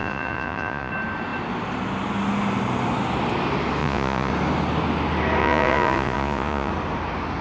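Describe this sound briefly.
A MARC diesel locomotive sounds its air horn on the approach to a grade crossing: four blasts in the crossing-signal pattern.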